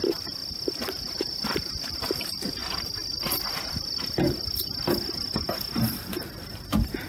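Steady high-pitched trill of crickets, with a few footsteps and knocks as someone climbs the steps into a canvas camper trailer. The loudest knocks come about four and a half and seven seconds in.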